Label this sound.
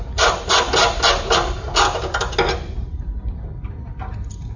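ratchet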